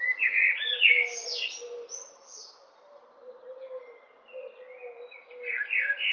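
Male Eurasian blackbird singing: two phrases of fluty, warbling notes ending in higher twitters, one just after the start and another from about five and a half seconds in, with a quiet pause between.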